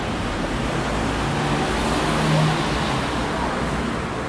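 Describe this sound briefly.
Steady city street traffic noise.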